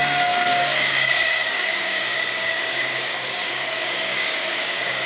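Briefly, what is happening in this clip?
Blade Nano CP X micro RC helicopter flying: a steady high-pitched whine from its electric motors and spinning rotors.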